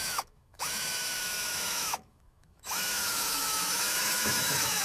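DeWalt cordless drill driving self-drilling decking screws through the mailbox's base into a wooden post: a brief blip of the motor, then two longer runs of about one and two seconds, the motor's whine falling off at the end of each run.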